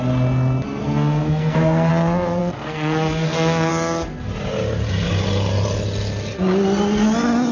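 Racing and classic car engines accelerating past one after another on a hillclimb course. The engine note holds steady, then jumps to a new pitch every second or two, and rises near the end.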